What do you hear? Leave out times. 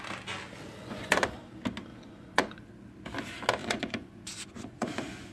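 Handling noise of hands at a Sears solid-state console stereo's controls: irregular scratching and rustling with scattered clicks.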